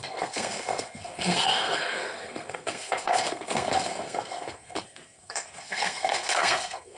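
A picture book being handled, its paper pages turned: scattered soft rustles and light knocks, with a short papery swish about one and a half seconds in.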